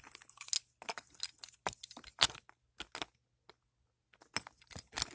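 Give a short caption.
Wooden toy engines being rolled and pushed along wooden track: clattering and clicking of wooden wheels and bodies against the rails. It comes in several bursts with short pauses between them.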